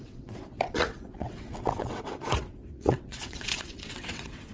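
Hands handling jewelry packaging: quiet rustling and crinkling of wrapping, with scattered light clicks and taps.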